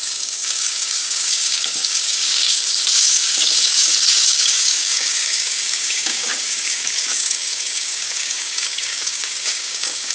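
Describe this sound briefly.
Salmon fillets frying in hot oil in a pan.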